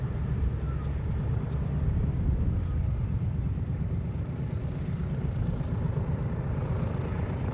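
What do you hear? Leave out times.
Boeing B-17G Flying Fortress's four Wright R-1820 Cyclone nine-cylinder radial engines running together on the ground, a steady low rumble as the bomber taxis.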